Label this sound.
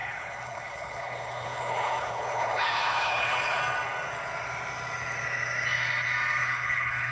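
model train horn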